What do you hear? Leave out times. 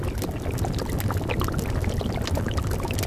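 Liquid bubbling steadily in a cauldron over a wood fire: a dense, even low gurgle with many small pops and crackles scattered through it.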